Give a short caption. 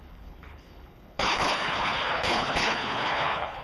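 Handgun shots fired in quick strings during an IPSC practical shooting stage.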